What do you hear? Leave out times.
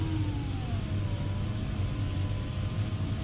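A glider variometer's continuous audio tone, its pitch wandering slowly up and down with the sailplane's rate of climb and sink on final approach. Under it is a steady rush of airflow in the cockpit.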